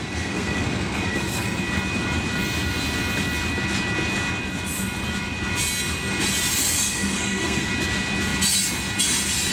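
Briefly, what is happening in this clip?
Freight cars of a long manifest train rolling through a grade crossing: steady rumble of steel wheels on the rails with clacking over the joints. A steady high-pitched tone sits over it.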